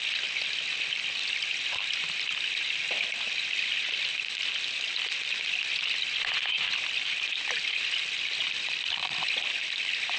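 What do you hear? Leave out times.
River water flowing over a rocky bed, heard underwater.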